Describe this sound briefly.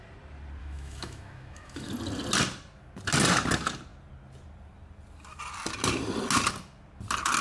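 Toy packaging handled during an unboxing: plastic and cardboard rustling and crackling in about five short bursts, with sharp clicks.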